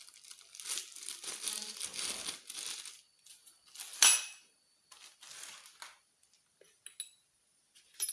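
Plastic wrapping crinkling and rustling as a drill's chuck key is unwrapped. About halfway there is a single sharp click, then a few light metallic clicks near the end as the key is handled at the keyed chuck.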